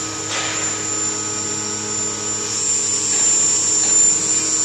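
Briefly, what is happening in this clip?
Large industrial CNC machine running.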